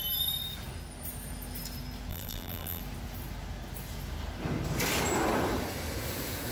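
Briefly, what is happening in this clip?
Jubilee line 1996-stock tube train braking into a station.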